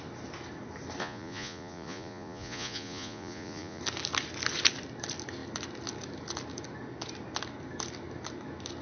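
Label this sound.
paper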